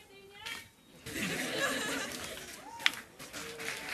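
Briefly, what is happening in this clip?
A brief faint voice.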